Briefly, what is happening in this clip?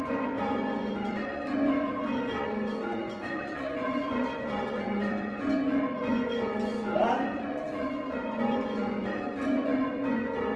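A ring of six church bells, cast in 1789 by Robert Dalton, being rung in changes with a soft, pleasant tone: a steady stream of overlapping strikes.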